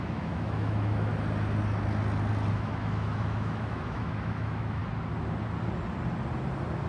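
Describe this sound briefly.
Jet engine rumble of a Boeing 737-800 climbing out after take-off.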